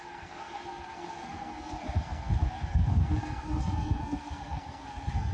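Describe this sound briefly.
Electric commuter trains running past on the tracks below, with a steady mid-pitched whine and running noise.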